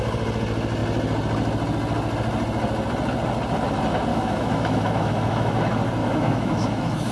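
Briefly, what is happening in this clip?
Small Deutz narrow-gauge field-railway locomotive's engine running steadily as it hauls a train of tipper wagons along the track.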